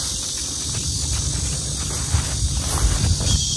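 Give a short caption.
A steady, high-pitched chorus of insects droning, broken by short runs of high falling peeps from ducklings.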